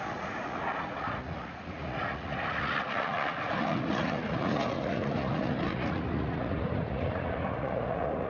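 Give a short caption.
Jet engine noise from a Blue Angels F/A-18 Super Hornet flying overhead.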